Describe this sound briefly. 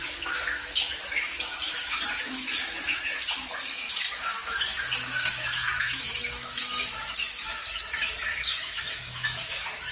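Water trickling and splashing steadily into a garden koi pond, a continuous fine pattering, with a low hum that comes and goes.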